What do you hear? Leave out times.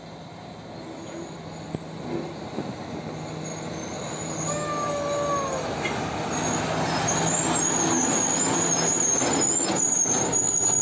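Kato truck crane's diesel engine passing on a gravel road.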